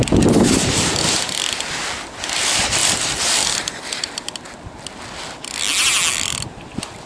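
Spinning reel on a feeder rod being wound in two short spells, its rotor and gears whirring. Wind buffets the microphone at the start.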